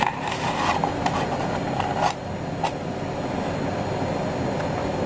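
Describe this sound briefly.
Fingers handling small model-kit parts on a scale model engine.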